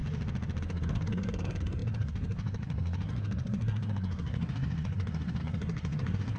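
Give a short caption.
Yamaha Grizzly 700 ATV's single-cylinder four-stroke engine running at low, steady speed as the quad creeps along a dirt trail.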